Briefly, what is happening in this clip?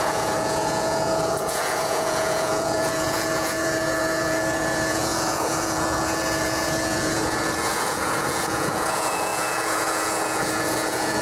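Shop vac running with a steady whine, its hose sucking dirt and debris out of the starter cavity under the intake manifold.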